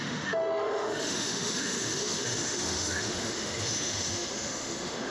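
Train running past with a steady rolling noise, and a short horn note of several tones sounding together about half a second in.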